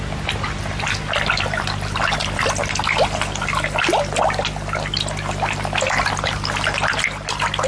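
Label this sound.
koi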